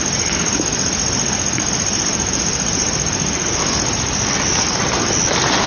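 Steady, high-pitched drone of insects calling together, with a fast even pulse. A single sharp click sounds near the end.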